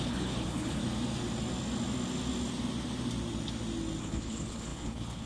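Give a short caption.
JCB backhoe loader's diesel engine running as the machine moves over loose earth, its note rising and falling slightly.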